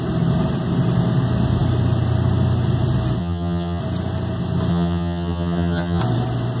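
A steady low background hum, growing a little louder about a second in.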